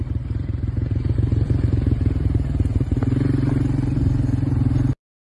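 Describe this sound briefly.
Small vehicle engine running steadily while driving over rough ground.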